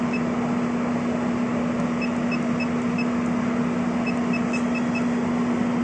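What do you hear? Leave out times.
Steady machine hum with one strong low tone, and short high beeps from the CNC controller's keypad coming in quick runs as keys are pressed to scroll through the file list.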